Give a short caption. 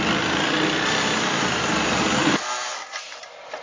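Sawzall reciprocating saw cutting through metal on a go-kart frame, running steadily with a wavering pitch.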